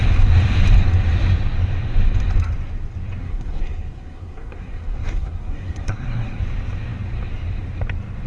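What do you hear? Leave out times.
Wind buffeting a helmet-mounted camera's microphone and the noise of the tyres on a downhill mountain-bike trail.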